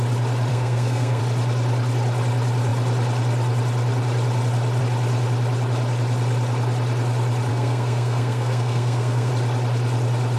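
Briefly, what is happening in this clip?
Restored 1978 Maytag LA806 belt-drive washing machine running through its cycle, its motor giving a steady, unchanging low hum under a wash of mechanical noise.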